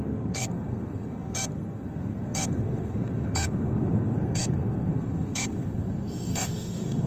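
A heat-damaged DJI Mini 2 drone beeping, a short beep about once a second, over steady low background noise.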